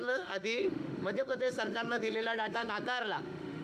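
A man speaking Marathi in a public address, with a vehicle passing in the background, its low rumble building about a second in and fading near the end.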